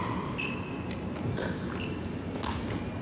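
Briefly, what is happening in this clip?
Pickleball paddles striking a Franklin X-26 plastic ball in a rally at the net.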